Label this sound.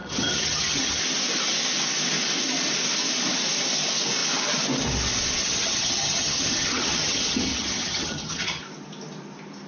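water tap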